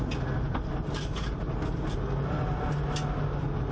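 Inside the cabin of a Subaru Impreza WRX STI R4 rally car at speed: its turbocharged flat-four engine runs with a steady drone over tyre and road noise. Several sharp clicks and knocks break through the drone.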